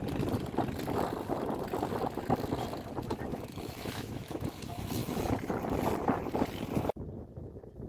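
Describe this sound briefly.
Dirt bike engines running, heard from a distance, with indistinct voices close by.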